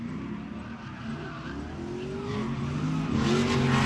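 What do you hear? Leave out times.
Two drift cars sliding in tandem, engines revving up and down with the throttle while the tyres skid and squeal.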